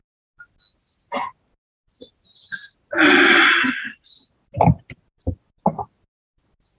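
A man's loud sigh close to the microphone, lasting about a second, followed by a few short clicks and knocks.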